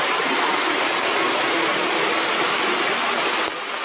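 Steady outdoor rushing noise with a sharp click about three and a half seconds in, after which the noise briefly drops.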